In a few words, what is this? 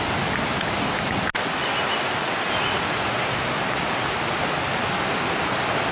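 outdoor ambience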